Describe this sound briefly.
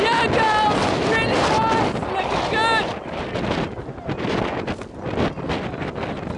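Wind buffeting the microphone.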